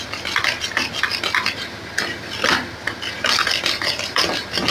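Wire balloon whisk beating flour into blended ripe plantain in a bowl: irregular clicks and scrapes of the wires against the bowl, with a soft swishing through the thick batter.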